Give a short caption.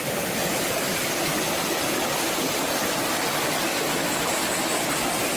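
Small stream running over rocks: a steady rush of flowing water.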